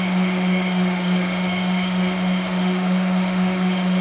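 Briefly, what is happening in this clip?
A random orbit sander with a dust-extraction hose attached runs steadily against a wooden chopping board.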